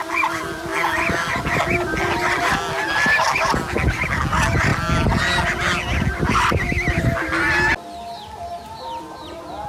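A flock of domestic geese honking loudly and continuously, many calls overlapping. About seven and a half seconds in, the sound drops abruptly to a much quieter mix of faint chirps and clucks.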